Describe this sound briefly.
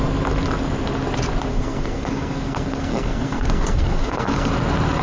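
The Land Rover Defender 90's supercharged V8 runs at a low, steady pitch as the vehicle crawls over loose rock, with tyres crunching gravel and stones clicking under them.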